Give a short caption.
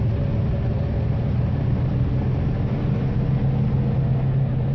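Detroit Diesel 6-71 inline-six two-stroke diesel of a 1969 Flxible Flxliner bus, heard from inside the passenger cabin under way.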